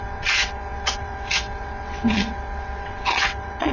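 A series of short, scratchy rubbing strokes, irregularly spaced, from hands handling and rubbing a home-made painted prop machete, over a steady faint electrical hum.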